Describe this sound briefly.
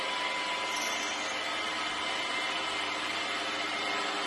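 Klindex Extrema electric floor grinder running on a stone tile floor: a steady machine noise with a constant whine that does not change in pitch.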